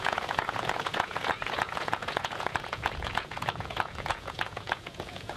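A crowd applauding, many hands clapping steadily, dying down slightly near the end.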